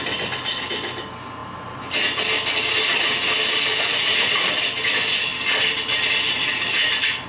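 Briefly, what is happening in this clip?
Bradford pear bowl blank spinning on a wood lathe while a bowl scraper cuts the inside, a steady rasping scrape of wood over the lathe's running tone.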